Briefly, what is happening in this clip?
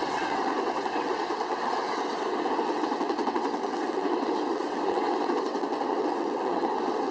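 Amtrak passenger train passing close at speed.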